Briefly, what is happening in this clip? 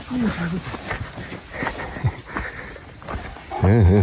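A Great Pyrenees vocalising in low, wavering howls.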